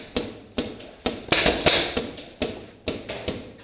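Paintball markers firing in quick, irregular shots, several a second, each crack ringing on in the echo of the building's rooms.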